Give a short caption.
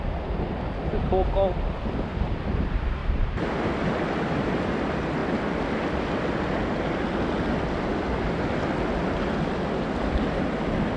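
Shallow river rushing over rocks, a steady roar of water with wind buffeting the microphone.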